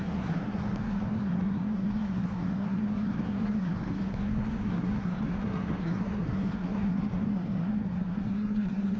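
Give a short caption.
Motorcycle engine running steadily at cruising speed, with wind and road noise rushing past.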